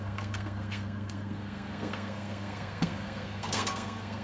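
Steady low hum of a fan oven running with its door open, with a sharp knock about three seconds in and a short metallic scrape just after, as a metal roasting tray is slid back onto the oven rack.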